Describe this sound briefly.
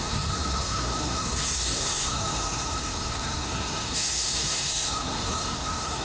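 Aerosol spray-paint can sprayed in short bursts.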